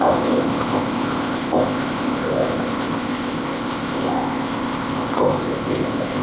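Three sharp knocks as yarn cones are handled and set on the wrap reel's creel spindles and guides, the last the loudest, over a steady low hum.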